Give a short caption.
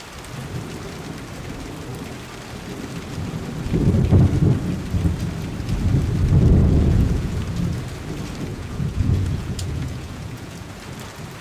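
Steady rain with rolling thunder.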